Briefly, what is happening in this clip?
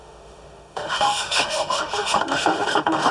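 Instant hot cocoa mix being stirred into milk in a stainless steel cup, the stirrer scraping and clicking against the metal sides.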